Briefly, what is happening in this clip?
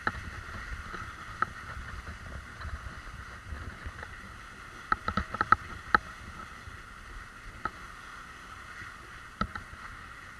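Bicycle rolling over a snow-covered track.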